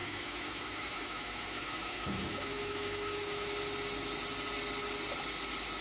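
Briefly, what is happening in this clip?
15-year-old Carpathian SMSA 110 semi-automatic horizontal band sawmill running steadily, a loud even hiss from the saw.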